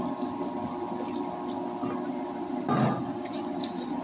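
Utensil working pasta into cheese sauce in a pot: soft scattered clicks, with one louder clank about three seconds in, over a steady hum.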